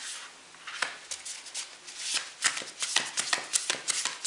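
Tarot cards being handled on a table: sliding, flicking and tapping together in a run of short crisp clicks that grows busier about halfway through.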